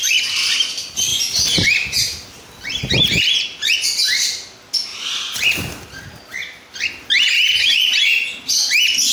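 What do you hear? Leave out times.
A flock of cockatiels calling over and over with brief gaps.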